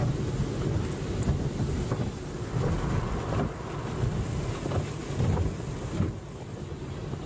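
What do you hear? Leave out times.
Car wash water spraying and drumming on a car, a loud uneven rushing with a heavy low rumble.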